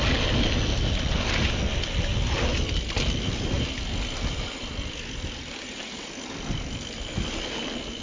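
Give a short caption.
Mountain bike descending a dirt trail: a steady low rush of wind and tyre noise with rattles and knocks from the bike over bumps.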